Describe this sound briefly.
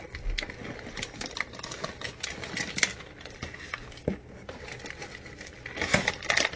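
Chocolate chips dropping into crisp waffle cones in many quick, light clicks and rattles, with the crinkle of the chip bags being handled.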